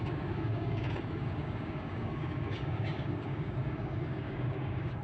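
Steady engine and road rumble heard inside a truck cab on the move, with a few light rattles.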